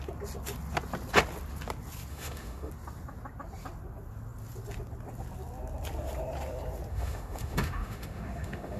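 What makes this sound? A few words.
chicken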